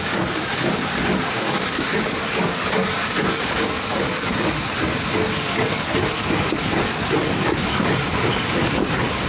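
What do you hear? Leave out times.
Steam locomotive 34027 Taw Valley, a rebuilt Bulleid West Country class Pacific, hissing steadily as steam escapes around its cylinders.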